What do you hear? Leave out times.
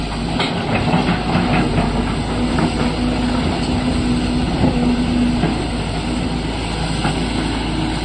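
SANY SY225C hydraulic excavator's diesel engine running steadily as it digs and loads broken rock. Several sharp knocks and clatters of rock against the steel bucket and truck body stand out above the engine, a few times across the stretch.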